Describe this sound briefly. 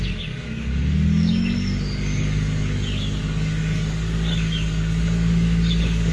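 Off-road vehicle's engine running under changing throttle.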